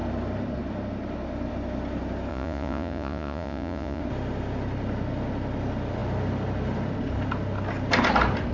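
Hitachi mini excavator's diesel engine running steadily. A brief, louder noise breaks in about eight seconds in.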